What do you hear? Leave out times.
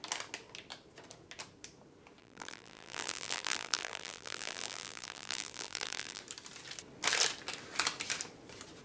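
Baking parchment paper crinkling and rustling in irregular bursts as it is handled and peeled back from the sides of a baked cheesecake.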